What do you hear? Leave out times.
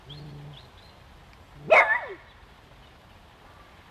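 A dog barking at a hedgehog.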